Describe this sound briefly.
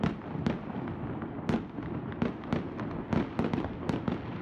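A dense barrage of fireworks and firecrackers.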